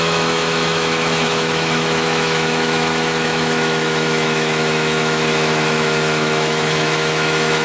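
Small Yamaha two-stroke outboard motor running steadily at cruising speed, its drone holding one pitch, over the rush of water along the hull.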